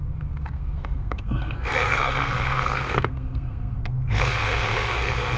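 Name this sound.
electric ratchet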